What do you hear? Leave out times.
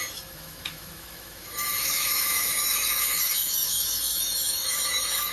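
Abrasive grinding wheel grinding the edge of a steel axe head.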